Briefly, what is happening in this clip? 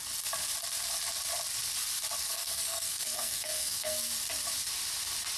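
Diced onion and sliced garlic sizzling steadily in hot olive oil in an enamelled pan while a wooden spoon stirs them.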